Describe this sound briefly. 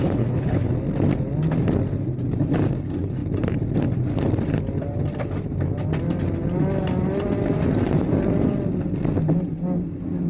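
Honda Civic folkrace car's engine heard from inside the bare, caged cabin, running hard as the car races.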